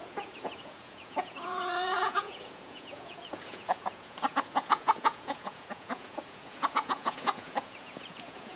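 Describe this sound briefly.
Chickens calling.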